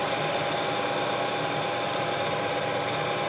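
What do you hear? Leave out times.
Bridgeport knee mill running steadily with its cutter taking a boring pass through the core plug hole in an aluminum LS3 engine block.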